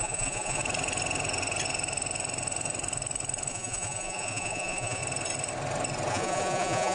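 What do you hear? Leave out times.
Vertical milling machine switched on, its spindle running steadily.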